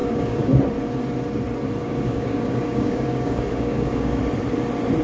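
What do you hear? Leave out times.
Flashforge Adventurer 5M Pro 3D printer running mid-print: a steady whir of fans and stepper motors with a few held tones, broken by occasional light knocks.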